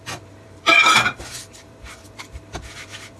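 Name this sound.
onion peeling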